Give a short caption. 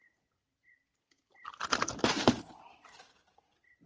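Handling noise from a freshly caught snakehead being brought aboard a wooden canoe and gripped for unhooking.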